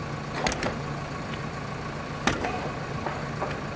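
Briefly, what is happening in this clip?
A motor vehicle engine running steadily.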